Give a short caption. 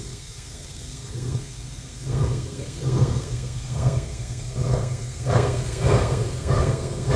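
Narrow-gauge forestry steam locomotive starting off.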